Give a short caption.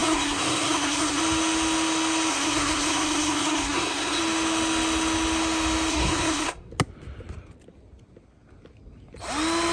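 A small motor running with a steady whine and hiss.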